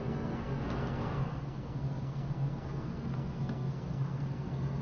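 A steady low mechanical hum over background noise, with a brief rustle of cardboard about a second in and a few light clicks.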